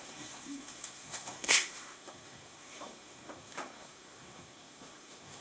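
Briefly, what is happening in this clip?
Rustling of a nylon backpack and small gear being handled in its pockets.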